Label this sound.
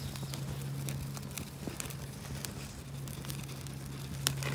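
campfire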